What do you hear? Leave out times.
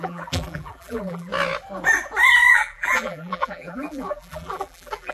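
Brown laying hens clucking in wire-mesh baskets.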